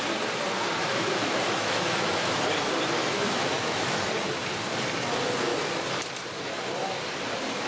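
Vintage model train with passenger coaches running past on metal track, a steady rolling clatter, over the murmur of voices in the hall.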